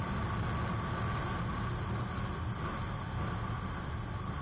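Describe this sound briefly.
Yamaha R15 V3's single-cylinder engine running at road speed, with wind noise on the microphone.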